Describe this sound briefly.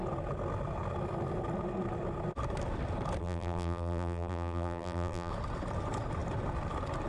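Ice boat sailing at speed: steel runners rumbling and hissing over lake ice, with heavy wind buffeting on the hull-mounted camera.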